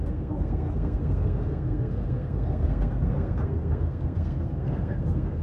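Steady low rumble of an automated tram running at speed, heard from inside the passenger car.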